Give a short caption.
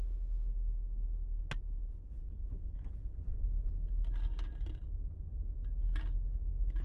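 Steady low rumble of a moving vehicle, road and wind noise on the camera.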